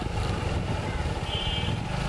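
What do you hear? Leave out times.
Road traffic: a steady low engine rumble with short vehicle horn toots sounding about half a dozen times.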